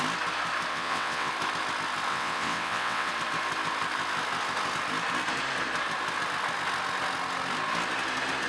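Bare-chassis snowmobile engine running cold on its first start of the season. The revs rise and fall briefly four times, about every two and a half seconds.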